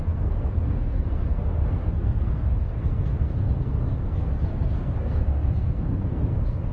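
Twin-engine jet airliner at takeoff power, rolling down the runway and lifting off: a loud, steady, deep rushing roar of the engines with no distinct tones.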